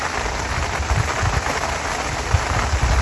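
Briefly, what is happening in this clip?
Steady rain falling, heard as an even hiss.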